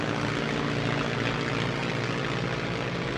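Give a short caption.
De Havilland Tiger Moth biplanes flying over, their four-cylinder Gipsy Major engines and propellers running together as several overlapping engine tones.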